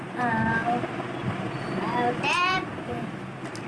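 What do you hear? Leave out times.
A young child's high voice exclaiming and babbling at intervals over a steady low hum.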